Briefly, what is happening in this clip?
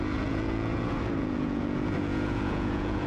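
Honda CRF450RL's single-cylinder four-stroke engine running as the dual-sport motorcycle is ridden, its note rising and falling with the throttle.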